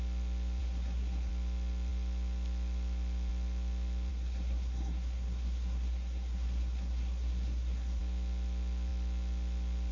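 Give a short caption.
Steady electrical hum and buzz with a low hiss, unchanging throughout.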